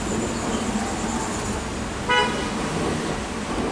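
Steady low rumble with one short, pitched horn toot a little over two seconds in.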